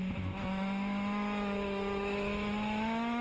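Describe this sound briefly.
Kawasaki Z1000's inline-four engine, heard onboard at speed on a race track, pulling up through the revs with brief dips at gear changes.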